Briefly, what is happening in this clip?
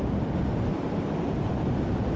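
Steady rushing of a river and its waterfall, an even noise that does not change.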